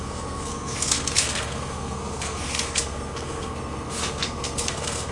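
Thin Bible pages being leafed through in short, soft rustles, over a steady low electrical hum.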